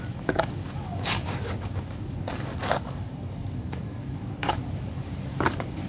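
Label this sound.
trowel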